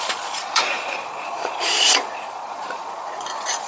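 Handling the parts of a BioLite camp stove, its steel mesh burn chamber and plastic power module: a sharp click about half a second in, a short rustle ending in a louder click about one and a half seconds in, and a few faint ticks near the end.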